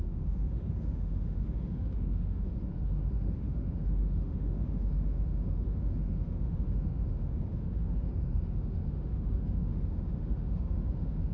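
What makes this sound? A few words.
car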